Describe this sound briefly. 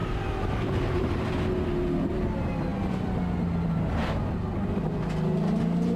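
Coyote V8-swapped Ford Mustang race car's engine heard from inside the cabin, pulling hard at full throttle with its pitch rising through the gears.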